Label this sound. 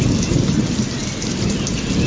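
ambience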